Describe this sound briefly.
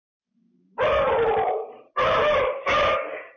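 A terrified dog yelping and howling, five loud drawn-out cries.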